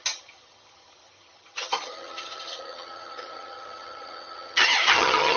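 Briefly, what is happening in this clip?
Kawasaki 1400GTR's inline-four on its stock exhaust being started: a few small clicks.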